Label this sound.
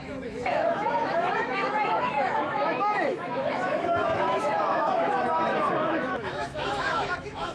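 crowd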